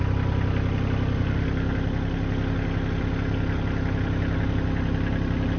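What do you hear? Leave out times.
Kioti CK2610 compact tractor's three-cylinder diesel engine running steadily while it carries a stack of pallets on its forks.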